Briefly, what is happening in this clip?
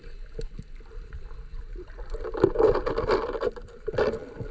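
Muffled underwater sound picked up through a submerged camera housing: water moving and gurgling, with scattered clicks and knocks throughout.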